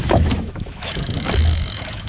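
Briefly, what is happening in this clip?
Wind buffeting the microphone in uneven low gusts, with water lapping and splashing against the hull of a jet ski drifting on the open sea, and a few scattered clicks.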